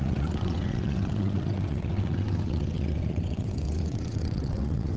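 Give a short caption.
A procession of cruiser and touring motorcycles passing one after another at parade speed, their engines running in a steady, loud low drone.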